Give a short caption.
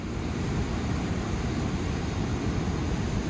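Dettifoss waterfall rushing with a loud, steady, unbroken noise of falling water, with wind on the microphone adding low rumble.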